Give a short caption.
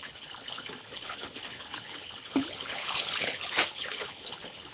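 Water splashing and sloshing as a man wading waist-deep in a muddy pond sweeps through it to catch fish by hand.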